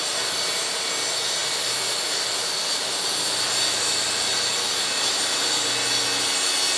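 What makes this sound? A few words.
track saw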